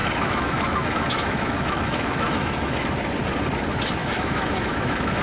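Diesel-electric locomotive idling at a standstill: a steady, heavy rumble, with a few faint clicks on top.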